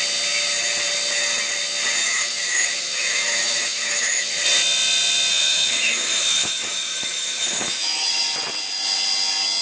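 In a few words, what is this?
wood lathe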